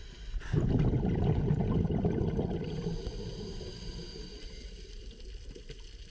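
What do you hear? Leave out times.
Scuba diving sounds underwater.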